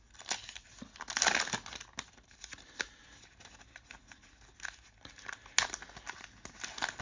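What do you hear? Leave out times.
Plastic wrapper of a 2019 Topps Heritage baseball card pack crinkling and tearing as it is opened by hand, in a series of sharp rustles.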